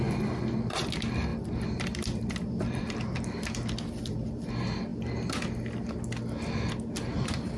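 Basting brush dabbing barbecue sauce onto ribs on a foil-lined pan, with a few light clicks and taps against the dish, the sharpest about a second in, over a faint steady low hum.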